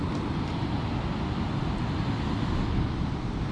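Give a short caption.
Steady low rushing noise of a river waterfall, with wind on the microphone.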